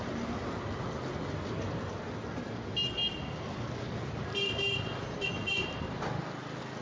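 Steady road-traffic noise with vehicle horns honking: three short toots between about two and a half and five and a half seconds in.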